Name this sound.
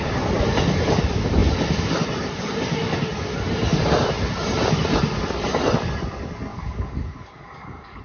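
passenger train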